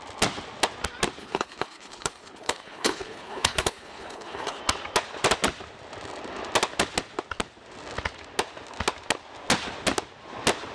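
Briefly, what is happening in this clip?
Aerial fireworks bursting in a continuous barrage.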